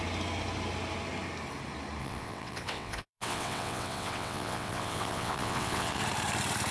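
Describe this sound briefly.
Heavy logging trucks' diesel engines running on a gravel road. First a steady low hum as a loaded truck pulls away.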